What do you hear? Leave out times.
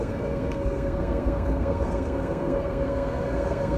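Steady mechanical hum: one constant mid-pitched tone over a low rumble, with a couple of faint clicks.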